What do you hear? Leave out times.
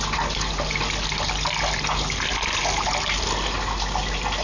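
Garden hose water spraying onto a painted metal panel and splashing onto concrete, rinsing off caustic soda paint stripper, as a steady hiss.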